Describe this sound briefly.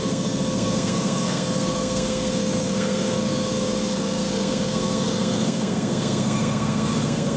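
Keihan 6000-series electric train standing at the platform with its onboard equipment running.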